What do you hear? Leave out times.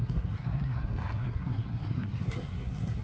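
Steady low rumble of street traffic and engine noise, with faint clinks and splashes of a drink being poured over ice in plastic cups.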